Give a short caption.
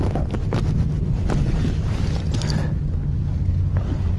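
Dry pine needles and twigs crackling and rustling as a mushroom is dug and pulled out of the forest-floor litter, in a run of small irregular clicks and snaps.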